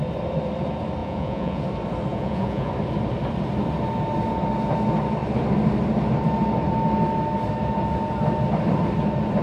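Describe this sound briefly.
Running noise inside a Kawasaki-built SMRT C151 metro train.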